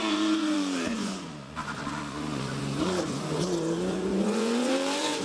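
A Porsche 911 rally car's air-cooled flat-six off the throttle into a hairpin, its note falling, then accelerating hard out of the bend with revs climbing. An upshift near the end drops the note.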